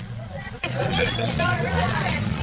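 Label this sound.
street crowd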